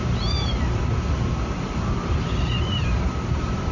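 Young kitten mewing twice, two short high-pitched mews about two seconds apart.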